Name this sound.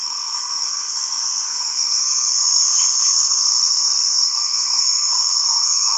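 insects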